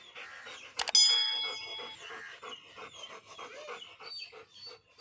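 German shepherd panting, with a sharp metallic clang about half a second in that rings on for about a second.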